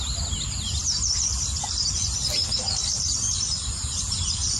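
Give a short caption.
Birds chirping, many short high chirps that come and go, over a steady high-pitched drone of crickets or other insects, with a faint low rumble underneath.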